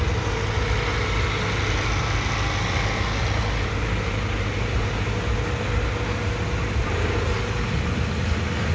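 Cars and street traffic running with a steady low rumble.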